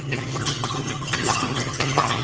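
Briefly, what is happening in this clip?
Jack Russell puppies moving about: faint, scattered scratching and clicking of paws and claws on the floor and bedding, over a steady low hum.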